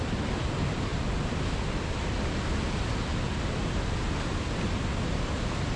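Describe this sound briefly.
Whitewater of a mountain river cascade rushing steadily over boulders, an even, unbroken wash of water noise.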